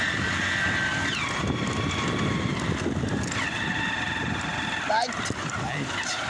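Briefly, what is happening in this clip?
Motorcycle running as it rides along a rough stony dirt road, with a dense low rumble of engine and road noise and a steady high whine running through it.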